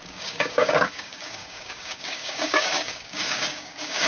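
Camping cook-set pans being handled: a metal clatter as pans knock together about a second in, then the plastic wrapping around them rustling and crinkling as a pan is lifted off the stack.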